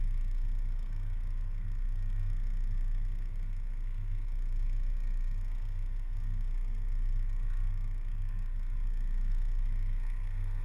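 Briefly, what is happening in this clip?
City bus engine idling while the bus stands still: a steady low hum, picked up through the camera's suction mount on the front of the bus.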